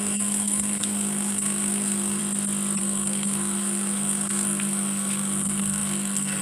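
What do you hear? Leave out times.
Scratch-built horizontal oscillating-cylinder (wobbler) model steam engine running fast under steam pressure.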